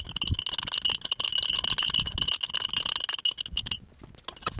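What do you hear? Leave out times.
Wrench and metal hardware working on a pipe rail while gate-hinge bullet connectors are fitted: scattered metal clinks, scrapes and rattles.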